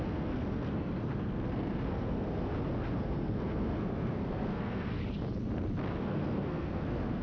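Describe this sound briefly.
Side-by-side UTV driving steadily on a sandy dirt road: loud, constant wind rush on the microphone over the engine and tyre noise.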